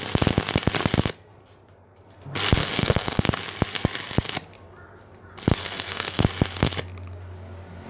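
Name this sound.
welding arc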